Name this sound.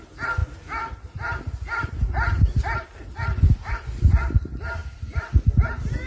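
dog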